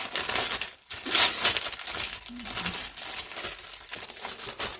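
Cross stitch kit packaging crinkling and rustling as it is handled, loudest about one and a half seconds in.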